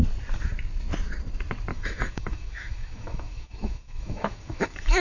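Baby cooing: scattered soft mouth sounds, then near the end one short, high-pitched coo that rises and falls. A low rumble runs underneath.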